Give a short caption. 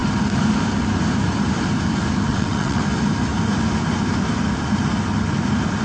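Steady road and engine noise of a car driving at highway speed, heard from inside the vehicle, with a constant low drone that does not change.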